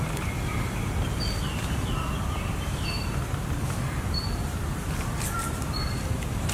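Birds chirping, short high notes repeating about once a second with a few quick falling calls in between, over a steady low rumble.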